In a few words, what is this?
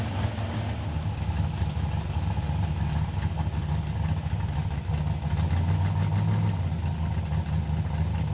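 car engine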